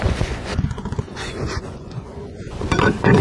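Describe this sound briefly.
Handling noise: rustling and light clinks of cooking gear.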